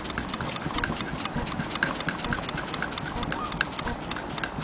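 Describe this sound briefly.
Antique Willcox & Gibbs single-thread chain-stitch sewing machine stitching through heavy blue cloth.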